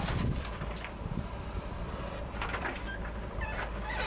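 JCB 3DX backhoe loader's diesel engine running steadily as the arm swings back and lowers the bucket. In the first second, soil tips from the bucket into a steel tractor trolley with a few thumps.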